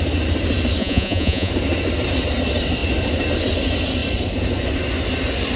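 Amtrak Superliner bilevel passenger cars rolling past at close range: a steady rumble of steel wheels on the rails, with a brief high-pitched squeal about three and a half seconds in.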